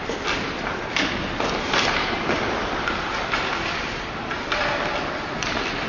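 Ice hockey play on the rink: a steady scrape and hiss of skates on the ice, broken by several sharp clacks of sticks and puck, with a few shouts from players.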